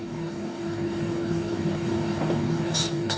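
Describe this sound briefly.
Metal ladle scooping fried tofu puffs, clinking and scraping against a ceramic bowl and a steel wok in several short runs, over a steady hum.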